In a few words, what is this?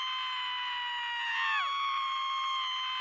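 scream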